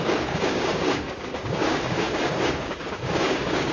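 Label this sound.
drums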